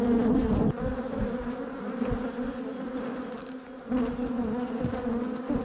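Honeybees buzzing around an open hive, with single bees flying close past the microphone so the hum wavers up and down in pitch. The buzz gets louder about four seconds in.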